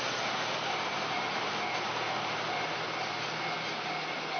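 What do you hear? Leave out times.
JR Freight DF200 diesel-electric locomotive passing with its engine humming.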